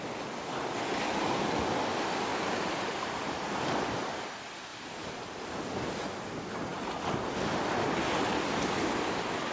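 Ocean surf washing onto a beach, the noise swelling and ebbing as the waves come in, with a wave breaking sharply near the end.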